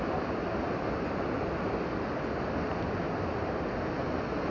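A mountain river rushing over rocks: a steady, even noise of flowing water.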